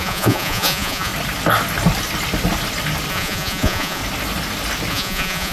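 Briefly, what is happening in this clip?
Boiled garden eggs being peeled by hand in a dish of cold water: small, scattered splashes and drips of water over a steady low hum.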